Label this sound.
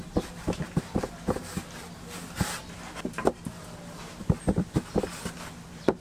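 tapping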